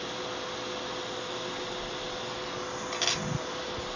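Hot air rework station blowing at its highest air and temperature setting: a steady rush of air with a low steady hum, heating the solder under a surface-mount chip. A short burst of noise comes about three seconds in.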